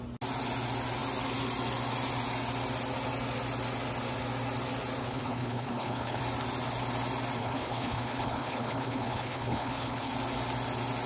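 Two whole trout frying in hot butter in a stainless steel pan, a steady sizzle that starts suddenly about half a second in, with a low steady hum underneath.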